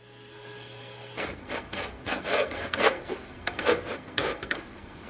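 Walnut divider being slid into its snug stop dado in the cabinet side, wood rubbing and scraping against wood in a run of short irregular strokes that start about one and a half seconds in.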